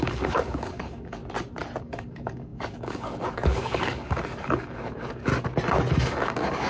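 A small cardboard cube box being handled and opened by hand: scattered rubs, scrapes and light knocks, with a louder knock about five and a half seconds in.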